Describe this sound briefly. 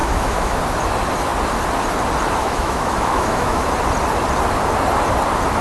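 Steady outdoor background noise: an even hiss with a low rumble underneath.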